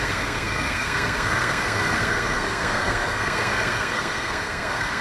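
Kawasaki Ninja 300 parallel-twin engine running at steady road speed, with a steady rush of wind and road noise around it.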